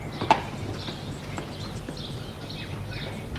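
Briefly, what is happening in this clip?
Two-tone doorbell chime, ding-dong: a higher note.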